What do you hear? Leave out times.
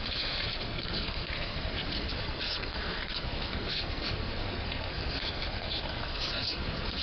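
A fisher feeding on a trapped beaver's carcass: irregular small clicks and crackles of chewing and tearing, over a steady hiss.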